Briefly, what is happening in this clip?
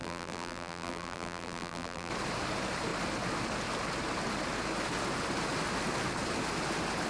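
A small mountain creek cascading over boulders.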